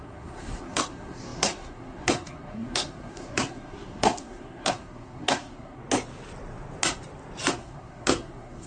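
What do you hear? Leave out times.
A cleaver chopping through lamb ribs on a wooden board.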